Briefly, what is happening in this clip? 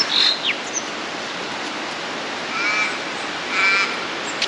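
A bird calling outdoors.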